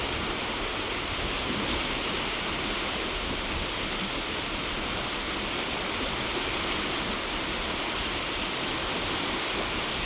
Soundscapes > Nature
White-throated sparrow / Bruant à gorge blanche Tascam DR-60 LOM Uši Pro (pair)
chirp, birds, bird, field-recording, nature